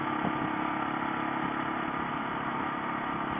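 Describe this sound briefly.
Motorcycle engine running at low road speed, its note stepping up and down several times with throttle changes, over steady road and wind noise.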